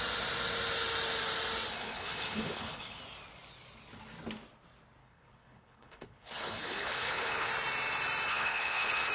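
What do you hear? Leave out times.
Power drill with a combination countersink bit cutting countersink holes into a wooden board.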